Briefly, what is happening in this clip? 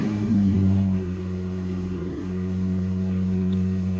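2024 Nissan GT-R NISMO's twin-turbo 3.8-litre V6 starting: a brief whir of the starter.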